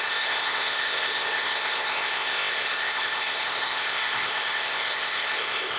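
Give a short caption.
Electric drill running steadily with a grinding bit in the exhaust port of a Suzuki Tornado 118cc two-stroke cylinder, porting it out.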